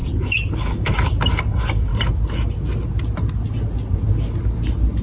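Water pressure gauge's brass fitting being screwed by hand onto a hose bib's threads: a run of small creaks and clicks, with one sharper click about half a second in.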